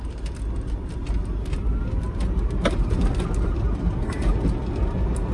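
Road and tyre rumble inside a moving Tesla Roadster's cabin, growing louder as the car picks up speed. A single sharp click about three seconds in.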